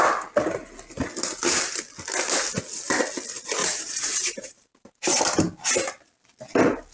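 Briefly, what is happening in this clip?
Plastic shrink wrap being torn and peeled off a cardboard sports-card hobby box, crinkling in irregular bursts with short pauses. A couple of soft knocks come in among them.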